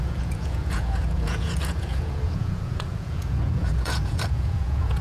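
Magur catfish being cut on a boti blade: a few sharp clicks and scrapes scattered over a steady low rumble.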